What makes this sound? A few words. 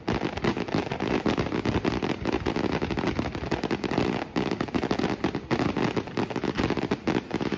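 fireworks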